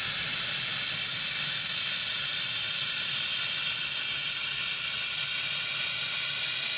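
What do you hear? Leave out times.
A miniature steam locomotive approaching and passing with a steady, loud hiss of escaping steam.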